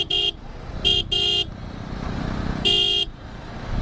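Motorcycle horn sounding five times: two quick short beeps, another pair about a second later, and one longer blast near the end. It is honking at the slow bike ahead to make way, over the steady noise of engine and wind while riding.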